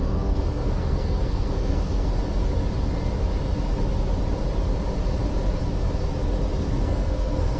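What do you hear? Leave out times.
Running noise of a moving MRT Line 3 train heard from inside a car: a steady, loud rumble of the wheels on the track, with a whine that glides up and down in pitch now and then.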